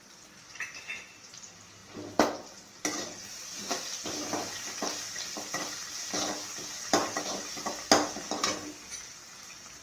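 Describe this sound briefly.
Garlic, ginger, curry leaves and whole spices sizzling in hot oil in an aluminium kadai while a flat spatula stirs and scrapes them around the pan.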